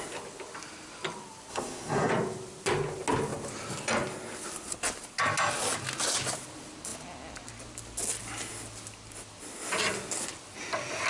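10 mm steel rod and a steel lever bar clanking, knocking and scraping against a bench vise as the rod is bent by hand: irregular metal knocks and rubs, a few of them sharp and loud.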